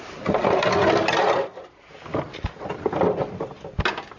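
A ratchet wrench clicking against bolts under a car, with handling and scraping noise, then two sharp knocks about two and a half and four seconds in.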